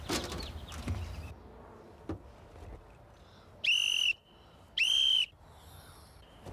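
A hand-held whistle blown in two short, steady, high-pitched blasts, each about half a second long and about a second apart.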